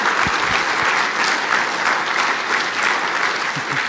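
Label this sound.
audience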